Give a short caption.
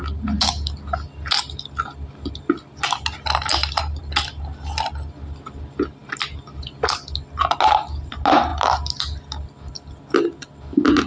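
Dry slate pencils being bitten and chewed.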